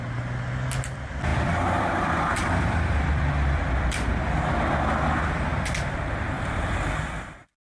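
Steady outdoor rushing noise with a low rumble, like road traffic going by; it swells about a second in. A few short sharp clicks sound over it, and it cuts off abruptly near the end.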